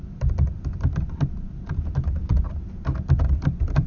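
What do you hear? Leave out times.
Typing on a computer keyboard.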